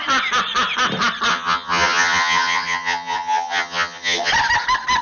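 A man and a woman laughing loudly and heartily: a continuous run of quick ha-ha pulses, several a second.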